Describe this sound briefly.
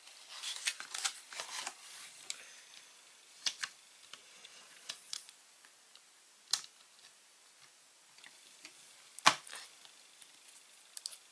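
Handling a stamp positioning press: an ink pad dabbed against clear stamps on the press's hinged clear lid and the lid pressed down onto cardstock, with scattered sharp clicks and knocks.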